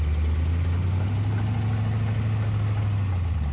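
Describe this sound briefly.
Engine of a vintage Ford Bronco rock crawler running at low revs under load as it crawls up rock ledges. Its low note rises and falls a few times with the throttle.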